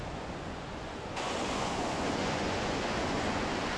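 North Sea surf breaking and washing up a sandy beach, with wind buffeting the microphone. The sound becomes fuller and brighter about one and a half seconds in.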